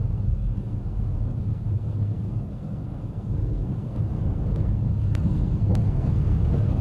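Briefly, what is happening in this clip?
Car driving at about 40 mph on a snow-covered road, heard from inside the cabin: a steady low rumble of tyres and engine, with a few faint scattered clicks.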